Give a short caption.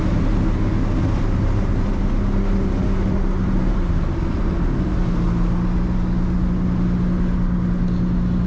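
Straight-piped, big-turbo Toyota Supra MKIV's 2JZ straight-six heard from inside the cabin.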